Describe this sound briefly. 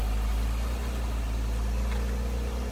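Jeep engine running steadily at low revs as it crawls up slickrock, a low even hum.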